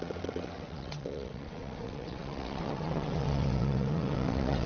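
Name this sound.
vehicle engine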